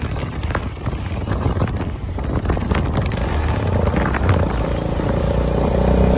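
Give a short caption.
Motorcycle engine running on the move, under heavy wind noise on the microphone.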